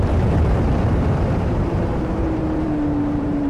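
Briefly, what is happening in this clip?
Suzuki sport bike engine at speed under heavy wind rush.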